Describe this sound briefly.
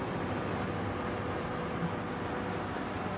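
KiwiRail freight train hauled by EF electric locomotives passing close by, a steady rumble with a few steady tones running through it.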